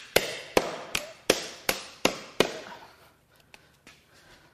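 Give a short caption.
Hammer striking the remains of a stuck, press-fit pulley on the front of a Cadillac Northstar 4.6L V8.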